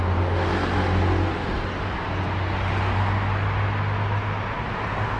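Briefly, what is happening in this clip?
Street traffic.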